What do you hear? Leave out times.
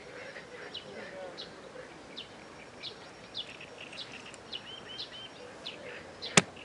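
Many small birds chirping and twittering.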